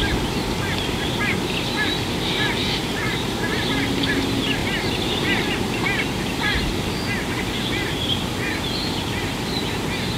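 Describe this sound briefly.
Birds chirping and calling, many quick high notes coming thick and fast over a steady background hiss.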